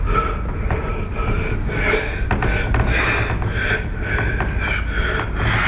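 A man's breathy mouth noises: irregular snorts, puffs and gasps over a steady low room rumble.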